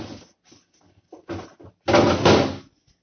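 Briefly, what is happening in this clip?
Refrigerator door being opened and swung.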